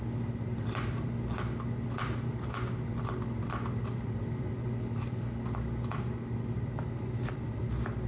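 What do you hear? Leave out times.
Kitchen knife dicing an onion on a plastic cutting board.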